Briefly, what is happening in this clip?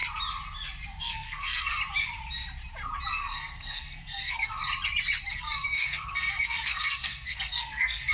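Forest birds calling together: many overlapping high chirps and calls.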